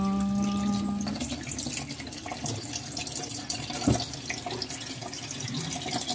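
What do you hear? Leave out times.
Kitchen faucet running in a steady stream onto a wet cat and into a stainless steel sink.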